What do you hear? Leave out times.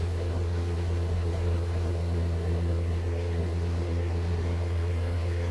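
Piper PA-28 Archer 180's four-cylinder Lycoming engine and two-blade propeller droning steadily in cruise flight. It is a deep, even hum that holds constant power throughout.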